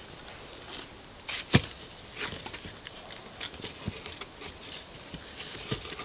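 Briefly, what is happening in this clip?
Cut logs knocked against one another as they are stacked between upright stakes: a few sharp wooden knocks.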